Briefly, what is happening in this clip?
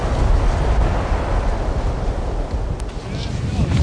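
Steady rush of wind over open mountain ground.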